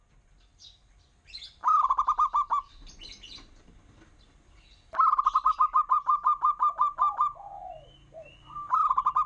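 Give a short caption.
Zebra dove (perkutut) singing.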